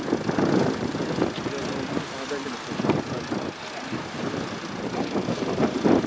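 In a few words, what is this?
voices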